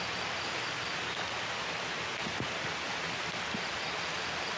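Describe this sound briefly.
Rain falling steadily on the tree canopy.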